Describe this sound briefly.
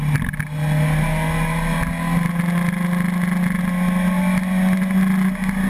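Suzuki sport motorcycle's engine running at a steady pace while climbing.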